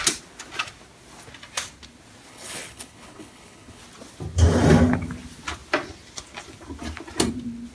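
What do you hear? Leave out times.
Bedroom furniture being searched: drawers sliding open and shut, with scattered knocks and rubbing.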